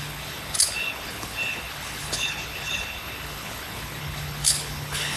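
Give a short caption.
Hand pruning shears snipping through thin peach-tree branches.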